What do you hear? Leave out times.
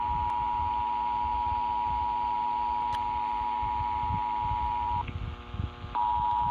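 Emergency Alert System attention signal.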